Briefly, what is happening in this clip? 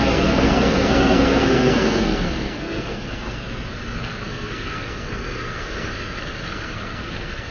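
Road traffic.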